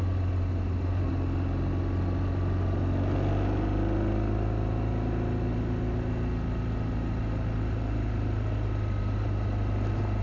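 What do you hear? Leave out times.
BMW R1200GS flat-twin boxer engine running steadily while the motorcycle is ridden.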